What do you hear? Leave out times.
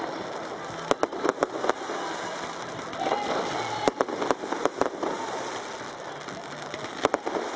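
New Year's Eve fireworks going off: irregular sharp bangs and crackles in clusters over a steady noisy background.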